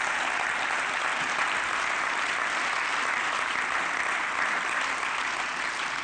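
Audience applauding steadily in a hall, easing off slightly near the end.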